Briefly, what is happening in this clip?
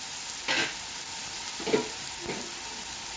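Broth of minced pork and mushrooms bubbling and sizzling hard in a hot nonstick pan, hot water having just gone in. Steady hiss and crackle with a few louder pops.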